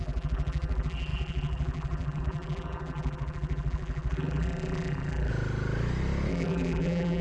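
Bajaj Dominar 400's single-cylinder engine running under way at low revs with an even, rapid thudding beat. About four seconds in, the throttle opens and the engine gets louder, its pitch dipping briefly and then climbing.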